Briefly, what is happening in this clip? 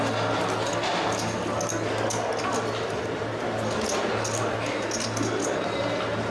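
Poker chips clicking as they are handled and stacked at the table: many short, sharp clicks scattered throughout, over a faint murmur of voices.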